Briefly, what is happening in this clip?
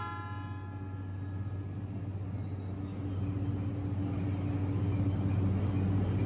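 JR East E235-1000 series electric train starting to pull away from the platform.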